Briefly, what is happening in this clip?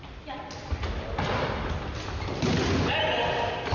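Dodgeballs being thrown, hitting players and bouncing on a hardwood gym floor in a large echoing hall, a string of sharp thuds spread through the rally.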